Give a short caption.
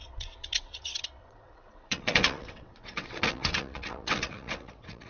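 Irregular knocks, clicks and clatter of solar panels, mounting rails and clamps being handled on a corrugated metal roof.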